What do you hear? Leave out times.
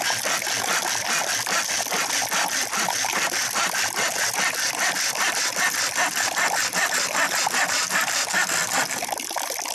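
Hand saw cutting through green bamboo with rapid back-and-forth strokes.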